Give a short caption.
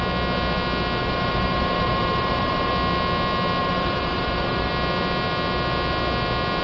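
Steady electrical hum with many evenly spaced overtones, unchanging throughout; no other sound stands out.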